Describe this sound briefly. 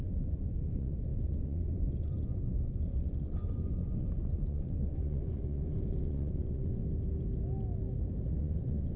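Wind buffeting the camera's microphone: a loud, steady low rumble.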